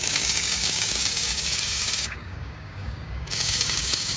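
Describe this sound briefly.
Electric arc welding on steel, a steady crackling hiss. It comes in two runs.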